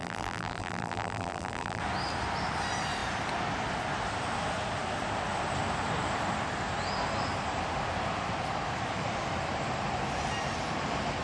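Steady outdoor rumble of wind on the microphone and road traffic, with a few short high chirps now and then.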